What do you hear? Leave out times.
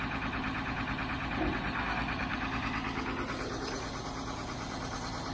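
Diesel engine of a DAF 18-tonne tilt-and-slide recovery truck idling steadily.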